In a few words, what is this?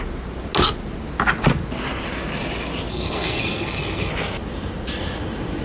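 leather crafting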